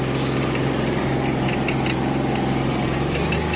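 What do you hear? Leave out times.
Utility vehicle's engine running steadily, with light clicking rattles over it.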